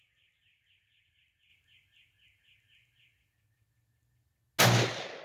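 A single shot from an M1A semi-automatic rifle firing 7.62x51mm 147-grain full metal jacket, about five seconds in, its report dying away over about a second. Before it, a faint bird trill of short notes repeats about four times a second.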